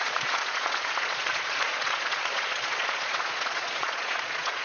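Steady applause from many people clapping their hands.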